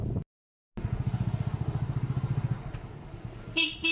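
Motorcycle engine running with a fast, even pulse, easing down. Near the end a horn sounds twice: a short blip, then a longer honk.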